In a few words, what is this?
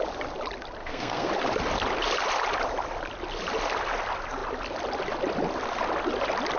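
rushing noise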